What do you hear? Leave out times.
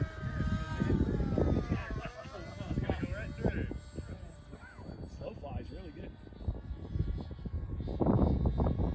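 Brushless electric motor and pusher propeller of an FMS Flash 850mm RC jet in flight.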